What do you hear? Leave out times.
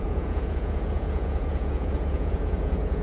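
A train's diesel engine idling with a steady, loud low rumble.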